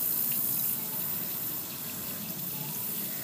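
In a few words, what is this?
running water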